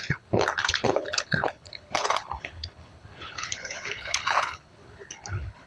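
Hands squeezing and tossing a crisp singju salad of shredded greens and fried strands, giving scattered faint crunches and crackles, busiest around three and a half to four and a half seconds in.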